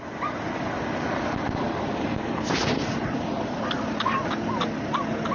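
A bus on fire: the steady rush of the flames with sharp cracks and pops, and one loud burst, the loudest sound, just under two and a half seconds in, followed by more scattered pops.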